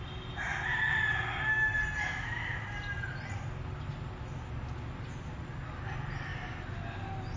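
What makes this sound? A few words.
animal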